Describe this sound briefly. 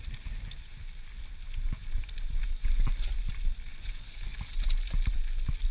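Mountain bike ridden fast over a dirt singletrack: tyres rumbling over dirt and leaf litter, wind noise on the microphone, and frequent sharp rattles and clicks from the bike over bumps.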